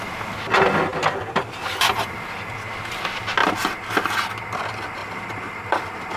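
A spatula scraping and knocking against a frying pan and plate as a cooked pizza base is lifted out and set down: a string of short sharp clicks and scrapes, the loudest about half a second in, over a steady low hum.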